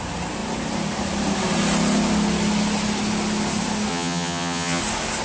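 A motor vehicle driving past on the wet street, its engine hum swelling to its loudest about two seconds in and then fading, over a steady background hiss.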